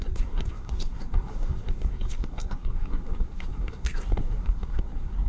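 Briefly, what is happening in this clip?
Close-miked chewing and mouth sounds of a person eating layered chocolate crepe cake, with many scattered sharp clicks and smacks.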